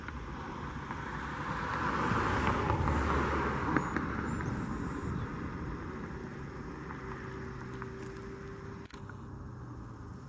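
A road vehicle drives past: its noise swells to a peak about two and a half to three and a half seconds in, then fades away over the next few seconds, over a steady background hum.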